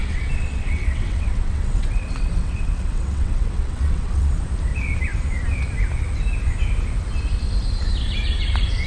aufnahme september 07 mittags
project: klang raum garten/ sound in public spaces - in & outdoor nearfield recordings
22 April 2008, ~14:00